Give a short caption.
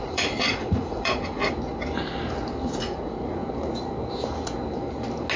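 Metal spoons and forks clinking and scraping against dinner plates while eating: a few separate sharp clinks.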